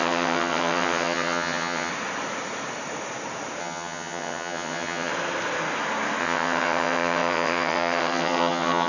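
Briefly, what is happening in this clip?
Shonan Monorail 5000-series suspended monorail train running along its elevated track beam.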